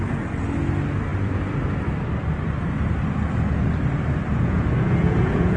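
Steady low rumble of street traffic, with no distinct sounds standing out.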